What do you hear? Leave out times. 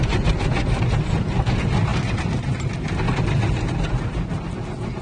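Automatic car wash cloth brushes scrubbing across the windshield with water spray, heard from inside the car: a steady low rumble with rapid slapping.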